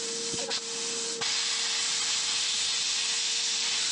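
Handheld plasma cutter cutting into a steel axle near the knuckle: a loud, steady hiss of the cutting arc, softer for the first second or so, then full, and cutting off abruptly near the end as the trigger is released. A steady hum runs underneath.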